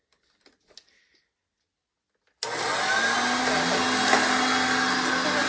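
1978 Hoover Concept One upright vacuum cleaner switched on. After near silence with a couple of faint clicks, it starts abruptly nearly three seconds in and runs steadily: a loud rush of air with a steady motor hum.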